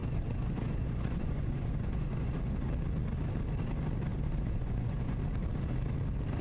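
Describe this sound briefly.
Cruiser motorcycle engine running steadily at road speed, heard from a camera mounted on the bike.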